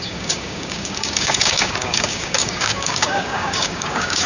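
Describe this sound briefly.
A white ringneck dove moves about its wire cage, making scattered sharp clicks and scrapes in clusters, with faint cooing in places.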